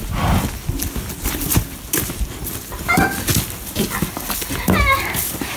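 A person imitating a horse: several sharp clicks for hoofbeats, with short falling vocal squeals like neighs after the louder clicks about two and a half and four and a half seconds in.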